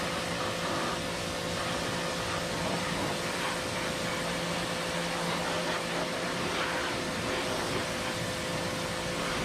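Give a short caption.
Electric pressure washer running steadily, its water jet hissing as it sprays the metal body and deck of a stand-on mower.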